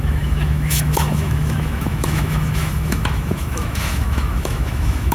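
Tennis ball being hit in a doubles point. A loud racket strike on the serve comes just over half a second in, then about four more sharp racket hits and ball bounces follow at roughly one-second gaps during the rally.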